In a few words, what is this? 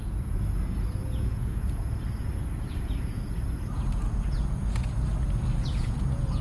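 rooster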